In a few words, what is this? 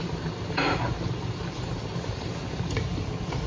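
spatula on pot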